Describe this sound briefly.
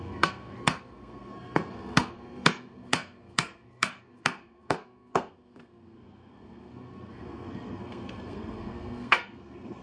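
A mallet knocking a tight, undersized 3D-printed plastic part onto a steel EMT tube.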